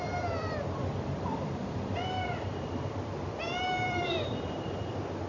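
A kitten meowing three times: short, high-pitched calls that rise and then fall in pitch, each under a second long. The last meow is the loudest.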